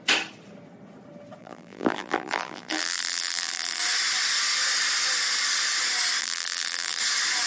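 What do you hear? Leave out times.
Taps and scratches of a pencil and steel square marking pine beams.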